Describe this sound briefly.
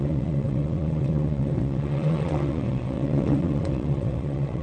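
JR Hokkaido 721 series 0-subseries electric multiple unit running, its thyristor phase-controlled traction equipment giving a steady hum over wheel-on-rail noise.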